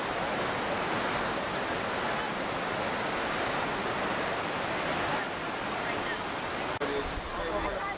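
Steady rushing of white-water rapids on the Zambezi River, an even, loud wash of noise. About six and a half seconds in it cuts off abruptly, and faint voices follow.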